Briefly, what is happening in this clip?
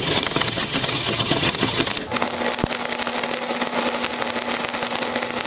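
Stick (MMA) arc welding with a 4 mm electrode at around 220 A on a Withus MULTI523CT inverter multi-welder: the arc crackles and sizzles steadily.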